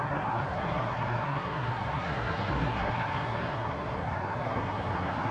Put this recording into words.
ho appoggiato il registratore digitale sul davanzale della finestra e ho premuto rec, semplicemente :)